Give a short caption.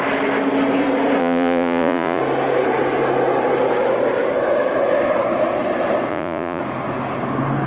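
Air Tractor AT-802AF Fire Boss's turboprop engine and propeller running loud as the float-equipped water bomber flies low and skims the water on its floats to scoop a load.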